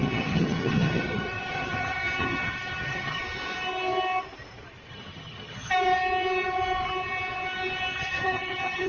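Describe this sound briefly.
Train horn sounding over the running noise and wheel clatter of a moving passenger train.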